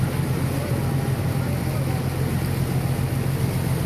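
Fishing boat's engine running with a steady low drone, with water rushing along the hull.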